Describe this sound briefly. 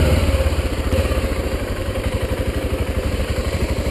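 BMW F650GS motorcycle engine running under way on a rough dirt track, heard from a helmet camera.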